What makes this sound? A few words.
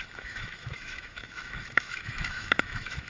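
footsteps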